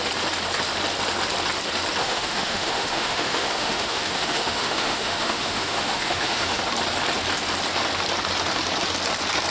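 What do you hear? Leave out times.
Steady rain falling on trees and vegetation, an even hiss that holds at the same level throughout.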